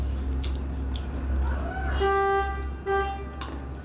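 A vehicle horn honks twice, each honk about half a second long and on one steady pitch, a little under a second apart. Under it run a steady low hum and small clicks of hands eating from metal plates.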